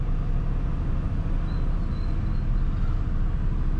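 Heavy truck's engine running on the road, a steady low rumble.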